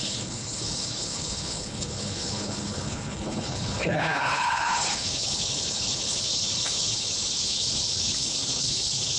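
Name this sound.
grunt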